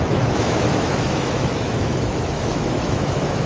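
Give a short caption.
Steady wind buffeting the microphone over the wash of waves on open water.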